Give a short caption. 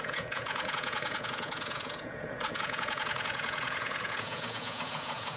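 Wood lathe spinning a large maple bowl blank while a turning tool cuts the outside, a steady scraping hiss with a fast, even chatter.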